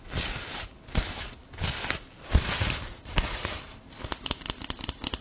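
Thin white wrapping paper being crinkled and rustled by hand close to a microphone, in irregular swells of rustling with a few sharp crackles.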